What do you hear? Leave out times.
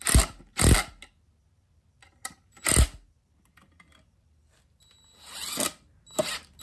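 Yellow cordless power driver running in short bursts as it drives long screws at an angle into redwood framing. The bursts come in three quick clusters with pauses between.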